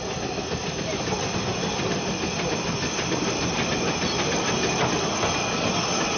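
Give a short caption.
A narrow-gauge steam locomotive standing and hissing steam.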